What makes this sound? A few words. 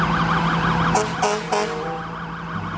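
fire engine siren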